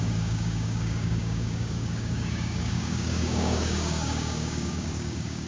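A motor engine running steadily with a low hum, slowly fading away toward the end.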